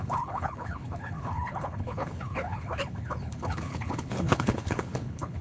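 Poultry, turkeys among them, clucking and calling in many short overlapping notes, over the steady hiss of heavy rain.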